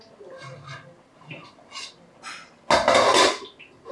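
Metal cooking-pot lid handled with a cloth: a few faint clinks, then about three seconds in one loud clattering scrape of metal on metal lasting under a second.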